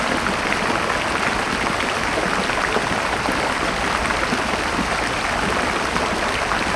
Śródmieście Północne, Warszawa - Fontanna Palac Mlodziezy
Fontanna Palac Mlodziezy w Pałac Kultury i Nauki, Warszawa